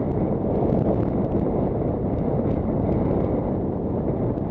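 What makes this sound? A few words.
wind noise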